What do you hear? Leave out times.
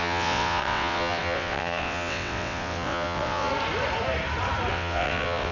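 Many voices chattering at once in a large gymnasium hall, with scattered sharp knocks and a few short, high squeaks.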